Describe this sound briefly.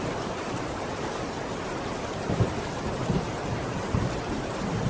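Steady hiss of heavy rain, with rolling thunder rumbling in several times.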